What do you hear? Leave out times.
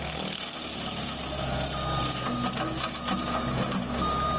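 Caterpillar 299C compact track loader's diesel engine running steadily under load while driving a forestry mower head through brush. The reverse alarm beeps in several short runs as the machine backs up.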